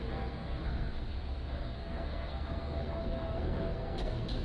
Kaohsiung International Airport, Taiwan - Outside the airport
Outside the airport, Standing beneath the Viaduct, Traffic Sound
Kaohsiung International Airport (KHH), 國內航站(往南搭車處)